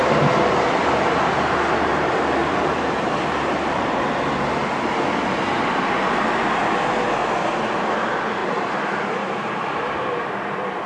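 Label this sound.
engine noise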